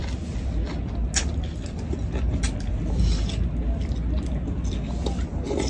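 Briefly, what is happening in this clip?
Two people eating pancit canton noodles close to the microphone: chewing and mouth sounds with scattered sharp clicks and brief noisy smacks, over a steady low hum.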